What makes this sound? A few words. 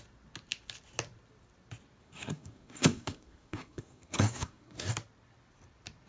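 cardboard box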